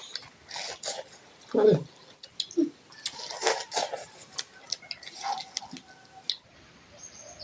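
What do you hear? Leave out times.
Close-miked eating: crisp crunching bites and chewing, with many sharp clicks.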